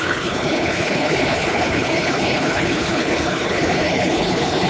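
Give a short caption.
Vacuum cleaner running steadily, its nozzle held against a dust-clogged CPU cooler fan to suck up the dust being brushed off the blades.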